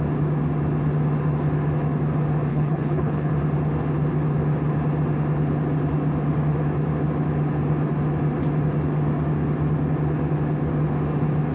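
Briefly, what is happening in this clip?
Steady cabin noise inside an Airbus A320 in flight: the jet engines' drone and the rush of air, with a constant low hum.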